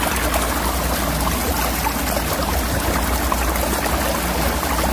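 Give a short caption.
Water running and trickling steadily in a concrete irrigation ditch.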